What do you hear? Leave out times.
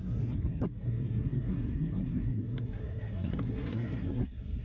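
A car engine idling steadily with a low hum.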